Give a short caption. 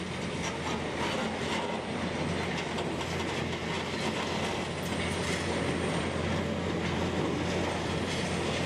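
Heavy diesel machinery running on a demolition site: a steady low engine hum under continual clattering and rattling of metal and rubble.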